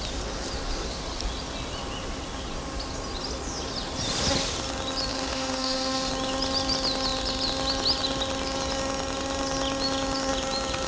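A flying insect buzzing with a steady hum, starting about four seconds in and stopping near the end. Small songbirds chirp faintly and high-pitched through the middle.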